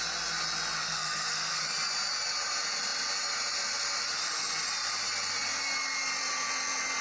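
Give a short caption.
Handheld circular saw running as it cuts across a 2.5-inch-thick wooden boat frame timber. It is a steady, loud whine.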